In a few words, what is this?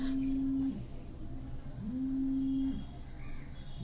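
buzz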